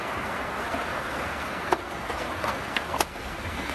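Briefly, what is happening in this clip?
Steady background hiss with a few short sharp clicks and knocks from hands handling the plastic parts of an inkjet printer's rear paper path while freeing a paper jam.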